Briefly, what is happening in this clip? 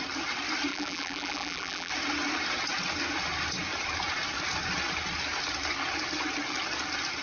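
Rain falling on a vehicle's windscreen and roof, heard from inside the cabin as a loud, steady hiss.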